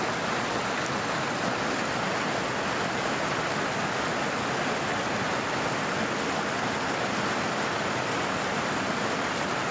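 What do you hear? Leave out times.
The Alamedin waterfall, 10–15 m high, pouring into its plunge pool: a loud, steady rush of falling water.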